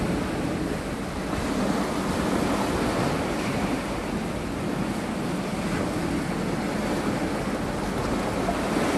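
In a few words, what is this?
sea waves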